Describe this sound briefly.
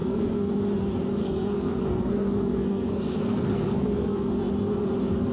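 Engine of a small watercraft cruising slowly, a steady drone whose pitch holds level.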